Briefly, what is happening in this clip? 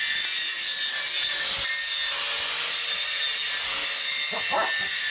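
Angle grinder with a cut-off disc cutting through a metal pipe: a steady high-pitched whine with a grinding hiss.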